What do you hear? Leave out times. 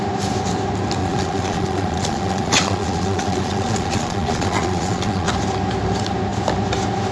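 A small cardboard box being handled and opened by hand: a few sharp taps and clicks.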